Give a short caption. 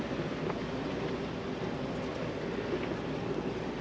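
Jeep Wrangler TJ crawling down a rough off-road trail: a steady engine drone mixed with tyre and gravel noise.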